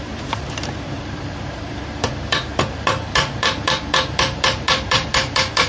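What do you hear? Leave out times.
Hammer blows on a metal band clamped in a bench vise, bending over its tab.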